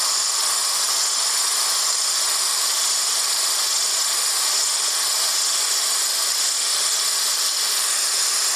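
Steady, high hiss of compressed air jetting through a 1.6 mm nozzle into a venturi tube and onto a fan blade, at about 3.8 litres a minute.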